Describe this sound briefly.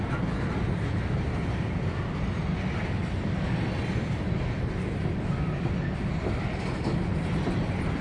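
Norfolk Southern covered hopper cars rolling past: a steady, loud rumble of steel wheels on rail, with scattered clicks as the wheels cross rail joints.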